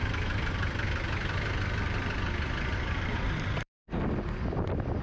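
Street noise with a steady low rumble of vehicle engines. It drops out completely for a split second about three and a half seconds in, then resumes.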